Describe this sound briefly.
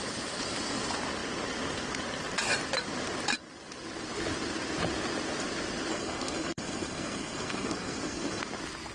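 Water boiling in an aluminium camping kettle on a gas burner, a steady bubbling rush.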